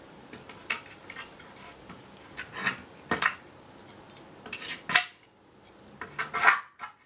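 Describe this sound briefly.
Nails being pulled from pallet boards with a steel pry bar and a claw hammer: metal-on-metal taps and clinks as the bar is driven under nail heads, with grinding creaks as the nails are levered out of the wood.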